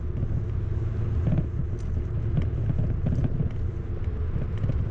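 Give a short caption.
Electric scooter being ridden over rough ground: loud rumble and wind noise on the microphone, with a steady motor hum.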